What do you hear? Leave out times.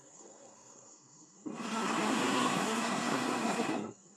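A person blowing hard on smouldering charcoal in a grill to fan it into flame.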